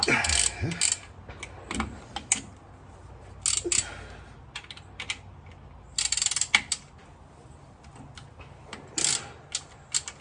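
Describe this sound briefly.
Hand tools clicking and clattering on metal in irregular bursts during work under a TH400 transmission, with gunshots from a gun range in the background.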